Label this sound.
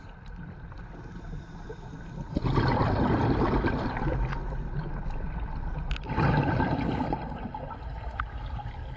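scuba regulator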